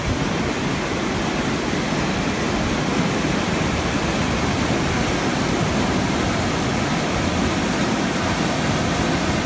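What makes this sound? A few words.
spillway water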